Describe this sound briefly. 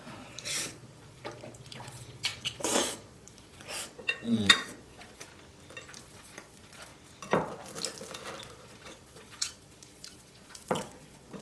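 Close-up eating sounds of creamy fettuccine: wet slurping and chewing, with a fork and chopsticks clinking and scraping on a ceramic plate in scattered sharp clicks.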